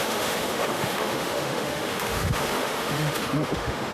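River water splashing as a swimmer kicks and strokes through it, over the steady rush of the flowing river.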